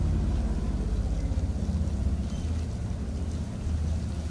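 A low steady rumble, with a grainy patter and scraping as a wooden stick stirs dry sesame-and-flour mix in an aluminium basin while thick jaggery syrup is poured in.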